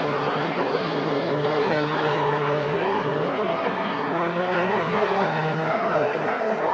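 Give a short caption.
Dirt modified race cars running laps on a dirt oval: a loud, continuous din of several race engines that holds steady without breaks.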